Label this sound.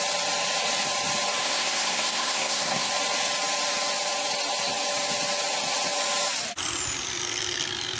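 angle grinder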